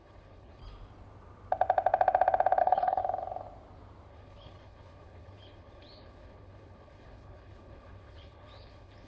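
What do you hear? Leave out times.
White-backed woodpecker drumming its bill on a tree.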